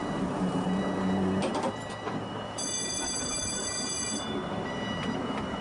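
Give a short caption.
Volk's Electric Railway car running along its track: a steady rumble of steel wheels on the rails.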